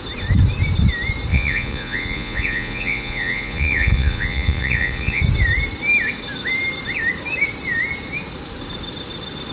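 Rufous-bellied thrush (sabiá-laranjeira) singing a quick run of short warbled notes in about four phrases, stopping a little before the end. Underneath are a steady high insect trill and low rumbles.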